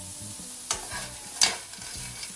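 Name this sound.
frying food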